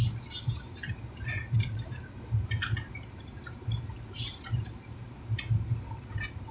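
Close-up chewing of food: wet smacking and clicking mouth sounds at an irregular pace.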